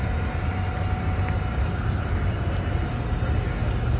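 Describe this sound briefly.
Steady low rumble of a small abra boat under way on a calm canal, with a faint steady whine running through it.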